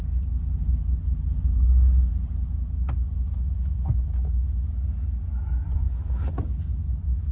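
A steady low rumble with a few sharp clicks and knocks as the replacement steering wheel is fitted onto the column by hand.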